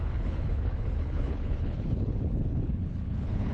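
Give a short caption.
Honda Africa Twin CRF1100L motorcycle under way at a steady pace, its 1084 cc parallel-twin engine running as a constant rumble mixed with wind rush on the microphone.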